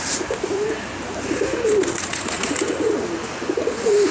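Domestic pigeons cooing: overlapping, repeated low coos from several birds in the flock, with a short run of quick clicks a little over one and a half seconds in.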